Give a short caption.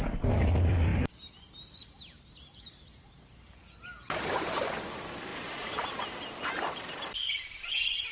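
A string of separate short wild-animal clips.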